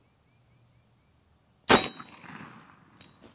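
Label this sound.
air rifle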